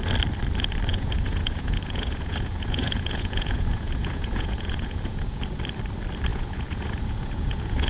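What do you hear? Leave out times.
Motorcycle riding along a country lane, heard from on the bike: steady engine and riding noise under a heavy low rumble.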